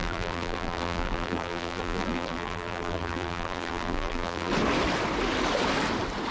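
Swift river current rushing and splashing around a wader's legs, with splashing where a hooked sockeye salmon fights at the surface, a little louder about four and a half seconds in.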